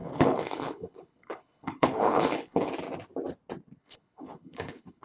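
Packing tape being slit with the prongs of a phone charger and ripped from the top of a large cardboard box, in irregular scraping, crackling bursts with short clicks.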